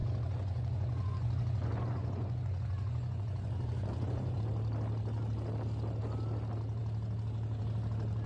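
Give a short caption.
Abra's inboard diesel engine running at a steady low drone, heard from on board, with water churning in the boat's wake.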